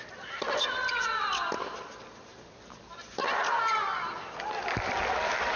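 Tennis rally: racket strikes on the ball every second or so. Twice, about half a second in and again halfway through, a woman player gives a long, falling grunt with her shot.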